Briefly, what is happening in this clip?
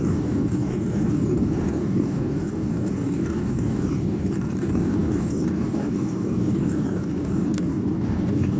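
Cabin noise of a Boeing 737-800 with CFM56-7B26 turbofans at take-off thrust, heard from a window seat over the wing.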